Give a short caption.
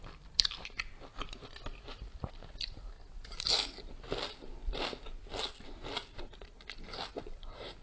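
Close-miked crunching and chewing of fresh cilantro sprigs eaten off a shrimp skewer: a steady run of small crisp crunches.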